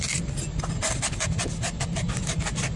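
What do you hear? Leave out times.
A broad knife cutting into the husk of a young green coconut.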